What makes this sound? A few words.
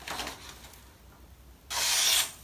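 paper cutting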